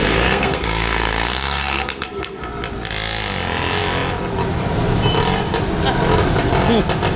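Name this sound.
motor rickshaw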